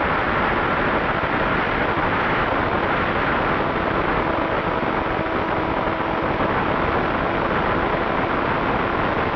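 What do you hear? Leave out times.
Steady rush of wind over the onboard camera microphone of a flying HobbyZone Super Cub RC plane, with the steady hum of its Turnigy 3536 brushless electric motor and propeller under the wind.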